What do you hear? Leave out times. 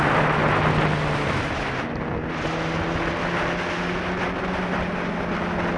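Sport bike engine running at road speed, its pitch climbing and dropping several times with throttle and gear changes, under heavy wind rush on the microphone.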